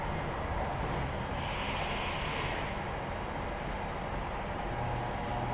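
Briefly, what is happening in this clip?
Steady background noise of machinery on a factory floor, a constant hum and rush.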